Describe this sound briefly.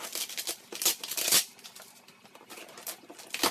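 A cardboard shipping box being opened: packing tape cut and torn off, and the cardboard flaps pulled open. The result is irregular scratching, ripping and crackling, with a few sharp clicks.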